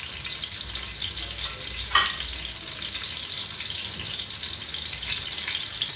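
Cornflake-coated chicken deep-frying in hot oil in a kadai: a steady crackling sizzle, with one sharp tap about two seconds in.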